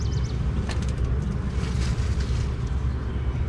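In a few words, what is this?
songbird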